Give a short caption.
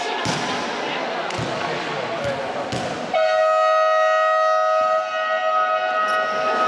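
A basketball bouncing on the court in a large echoing sports hall, with players' voices.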